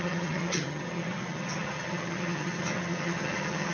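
Noodles being eaten with a fork from a bowl: a few light clicks of the fork against the bowl, heard over a steady low hum.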